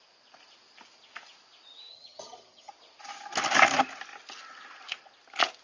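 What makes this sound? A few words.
basket handling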